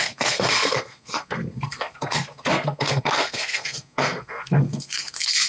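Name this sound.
card pack wrapper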